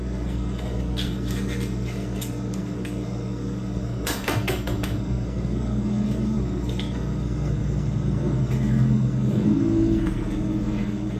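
Eggs cracked one after another into a glass bowl: a few sharp shell cracks, the loudest about three and a half to four and a half seconds in and again near the end.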